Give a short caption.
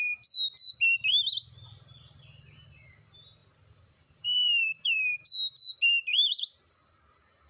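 Oriental magpie-robin singing.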